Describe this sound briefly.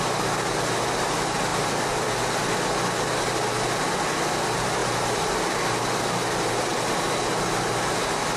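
Ross 40-gallon double planetary mixer running, a steady, even mechanical hum from its single-speed drive.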